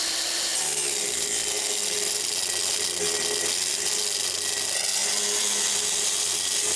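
Electric angle grinder running steadily with its disc pressed against rusted sheet steel, a continuous rough grinding noise over the motor's steady whine.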